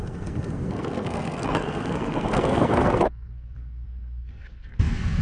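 Wind buffeting the camera microphone while riding an e-scooter: a rough, rushing noise that cuts off abruptly about two-thirds of the way in, leaving a quieter low hum.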